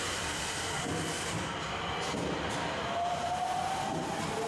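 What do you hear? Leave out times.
Nagoya Subway N1000-series electric train pulling out of an underground station and gathering speed.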